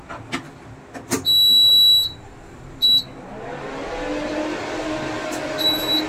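Induction cooker's buzzer beeping while it is powered up for testing: a long high beep, then a short one, and another short beep near the end. A few clicks come before the first beep. About halfway through, a hum sets in and grows louder as the cooker starts running.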